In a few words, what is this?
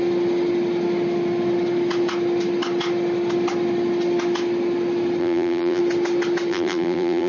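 hammer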